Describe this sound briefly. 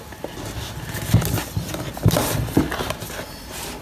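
Cardboard product box being handled and opened: a few knocks and small taps as hands grip it and push the inner tray out of its sleeve, with light scraping of cardboard between them.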